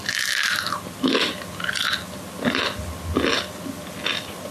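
A person biting into a piece of crusty homemade bread with one long crunch, then chewing it in about five short, evenly spaced crunches.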